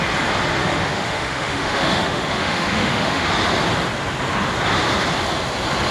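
Fire hose nozzle shooting a strong jet of water: a steady, loud rushing hiss.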